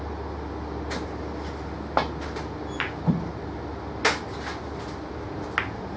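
Snooker balls clicking as a shot is played: the cue tip striking the cue ball, then balls knocking together and off the cushions. There are about half a dozen sharp clicks spread over several seconds, two of them louder than the rest, and one duller knock.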